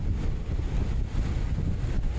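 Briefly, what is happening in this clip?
Severe thunderstorm wind gusting with heavy rain, the wind buffeting the microphone with a steady low rumble.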